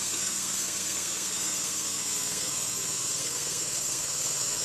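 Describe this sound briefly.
Harbor Freight Predator 212cc single-cylinder four-stroke engine running steadily a little above idle, just after its first cold start, turning a belt-driven military air compressor pump.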